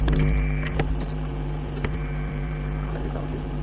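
Steady low electrical mains hum, with three sharp clicks in the first two seconds.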